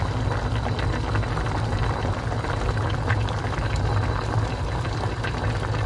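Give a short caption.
Pork-belly braised kimchi (kimchi-jjim) bubbling at a steady boil in a pot: a continuous stream of small popping bubbles in the broth, over a steady low hum.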